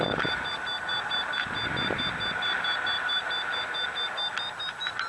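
Paragliding variometer beeping rapidly at a steady pitch, the climb tone of a glider rising in a thermal, with gusts of wind on the microphone near the start and a sharp click near the end.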